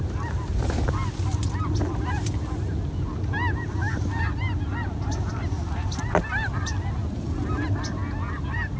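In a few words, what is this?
snow goose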